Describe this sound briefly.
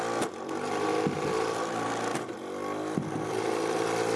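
Electric motor of a flywheel shooter spinning the flywheel at a constant speed of about 1100 RPM, a steady whine with a few sharp clicks as the adjustable hood is handled.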